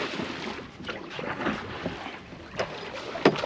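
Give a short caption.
Irregular sharp knocks and clicks on a small fishing boat.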